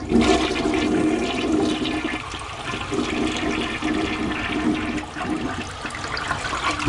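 Rushing water running steadily, with a faint steady tone through it, growing heavier and deeper near the end.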